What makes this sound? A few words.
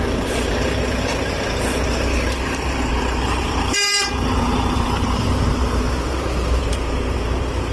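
car horn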